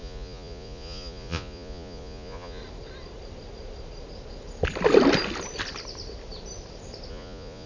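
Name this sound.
water splash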